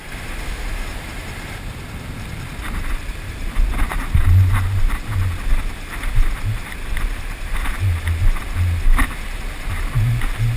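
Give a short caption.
Camera handling noise while someone walks through undergrowth carrying it: irregular low thumps of footfalls and jostling.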